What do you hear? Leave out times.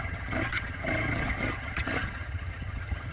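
A 450 cc four-stroke dirt bike engine running under constantly changing throttle while the bike climbs a rocky trail. The bike clatters and scrapes over rocks throughout, with several sharp knocks.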